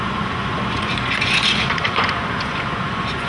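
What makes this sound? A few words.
slide projector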